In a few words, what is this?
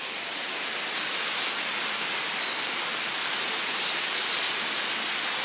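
waterfall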